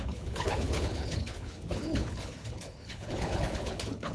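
Domestic pigeons cooing in a small loft, with scattered light clicks.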